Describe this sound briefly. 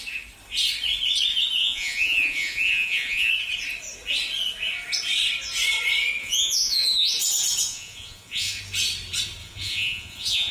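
Many small birds chirping and twittering at once in a dense, overlapping chorus.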